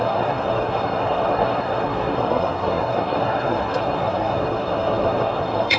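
Steady rushing background noise, with a single sharp clink of cutlery about five and a half seconds in.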